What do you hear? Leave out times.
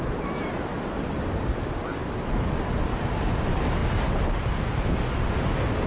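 Ocean surf breaking and washing up the beach, with wind buffeting the microphone into a steady low rumble.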